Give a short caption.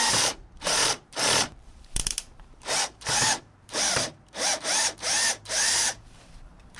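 Cordless drill-driver run in about twenty short bursts, in two runs with a brief pause between, backing out the screw that holds a front turn-signal lens in the bumper.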